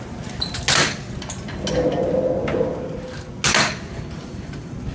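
Aluminium front-wheeled walker knocking down on a hard tiled floor as it is lifted and set down during a step. Two sharp knocks, about three seconds apart.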